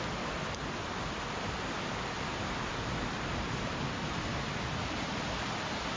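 Small woodland brook in flood after heavy rain, fast brown whitewater rushing and churning over a low step in a steady loud rush.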